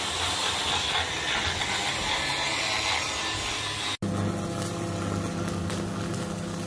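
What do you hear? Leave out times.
Angle grinder running against a steel window grill, a loud, steady, high grinding whine.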